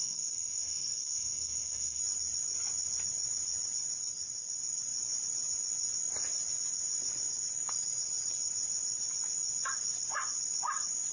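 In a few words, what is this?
waterhen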